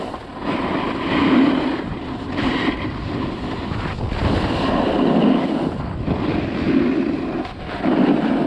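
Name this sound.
snow sliding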